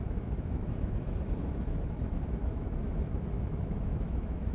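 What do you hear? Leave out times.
Steady low rumble of background room noise in a hall, with no other distinct sound.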